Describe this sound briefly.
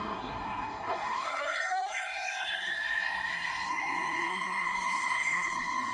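Fire truck siren wailing.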